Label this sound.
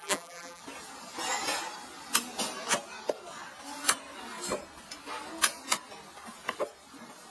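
knife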